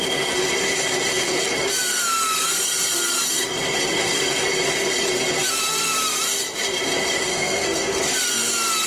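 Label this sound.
bandsaw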